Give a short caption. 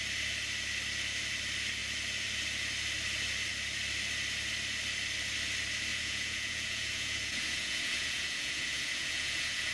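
Airplane engine and propeller droning steadily, heard from inside the cabin.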